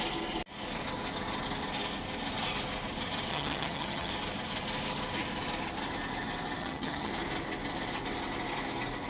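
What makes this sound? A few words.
motor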